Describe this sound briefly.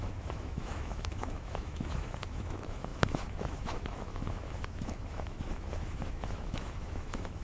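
Footsteps crunching on a packed-snow trail at a steady walking pace, over a low steady rumble.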